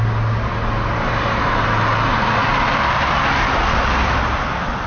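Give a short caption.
A car passes on the road.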